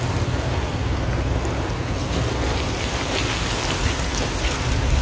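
Potato fries deep-frying in very hot oil in a large pan: a steady sizzle and crackle of vigorously bubbling oil.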